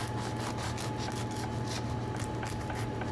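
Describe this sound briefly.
A knife sawing through the baked crust of a meat-filled bread on a wooden cutting board: faint crackling and scraping strokes, repeated throughout, over a steady faint hum.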